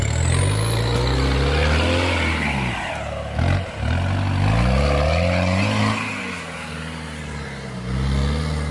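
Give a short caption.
Off-road jeep's engine revving hard and easing off again and again as it claws up a steep dirt and rock slope, its pitch rising and falling several times.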